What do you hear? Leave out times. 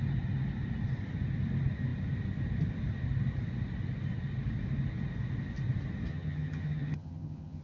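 Shinkansen high-speed train running at speed, heard inside the passenger car.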